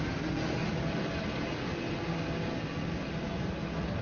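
Steady city street noise from road traffic, with engines running.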